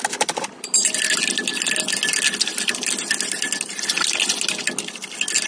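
Glass stirring rod clinking and scraping rapidly against the inside of a glass beaker while stirring a milky silver chloride precipitate. The clinking starts about half a second in and runs on unevenly.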